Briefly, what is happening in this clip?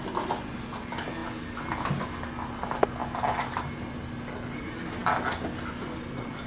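Handling noise while folding-bike handlebars are wrapped in padding and packed into a hard suitcase: scattered rustles of the padding with a few light clicks and knocks of metal parts, over a faint steady hum.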